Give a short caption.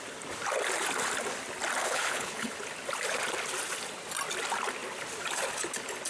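Shallow rocky stream running steadily.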